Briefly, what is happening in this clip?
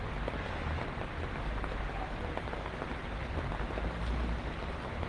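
Heavy rain falling steadily on wet, flooded street and pavement: an even hiss with scattered sharp ticks of drops striking.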